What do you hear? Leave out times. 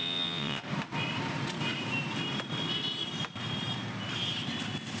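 Steady rushing noise of a street stall's gas burner under a large iron wok, with a metal spatula scraping through the cooked chowmein and a few sharp knocks on the wok as it is served out.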